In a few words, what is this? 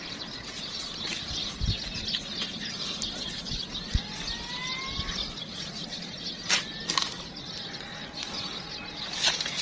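outdoor ambience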